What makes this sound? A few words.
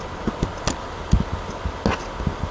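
clicks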